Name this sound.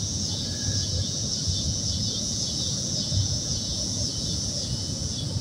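insects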